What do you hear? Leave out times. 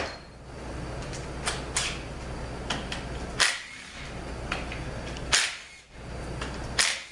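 Bolts being taken out of a cover on a 41TE (A604) automatic transmission with a power tool. Sharp metallic clicks and knocks run throughout.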